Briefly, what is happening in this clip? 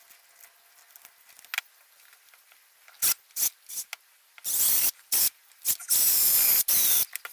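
Stanley knife blade shaving and whittling a wooden lure blank: scattered light scrapes and clicks.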